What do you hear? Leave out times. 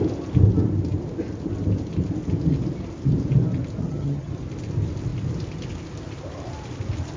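Heavy rain pouring steadily.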